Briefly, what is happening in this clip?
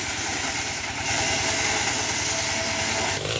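Small engine-driven saws running in a series of short cuts: a circular saw bench cutting teak timber.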